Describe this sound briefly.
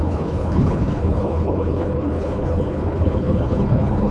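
Electric tram under way: rumble of wheels on rails, with the whine of the traction motors gliding slowly up and down in pitch as it speeds up and slows.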